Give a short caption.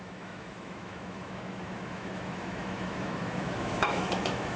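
Commercial kitchen noise: a steady low hum and hiss that slowly grow louder, with a few metal clinks from a spoon scraping cooked food out of a frying pan into a bowl.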